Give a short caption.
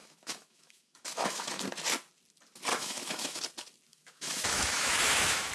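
Bubble wrap being pulled off by hand. First a string of sharp crinkles and crackles.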